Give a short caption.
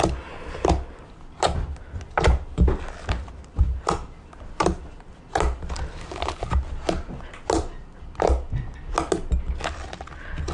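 Pink cloud slime with instant snow mixed in, squeezed and kneaded by hand in a glass bowl close to the microphone.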